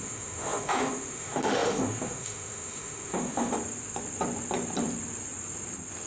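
Steel pistol slide of a TT-30 Tokarev handled and set down on a concrete floor: a series of light knocks and scrapes, loudest about a second in, over a steady high-pitched tone.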